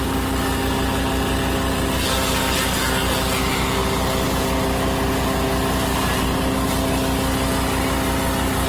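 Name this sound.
forage chopper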